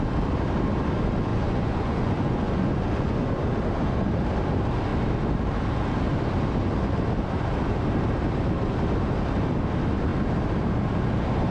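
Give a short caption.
Steady road noise of a car cruising at expressway speed through a tunnel: an even, deep rumble of tyres and wind that does not change.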